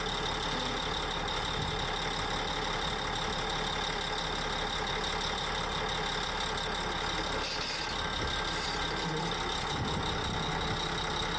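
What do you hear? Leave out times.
Caterpillar D8 crawler dozer's diesel engine running steadily as the dozer creeps onto a heavy-haul trailer, with a steady high whine over the engine noise.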